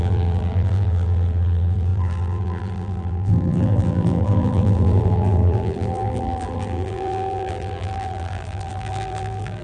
vir2Ual3 - Vir2Ual testosterone filled bodies playing with bass
OH, USA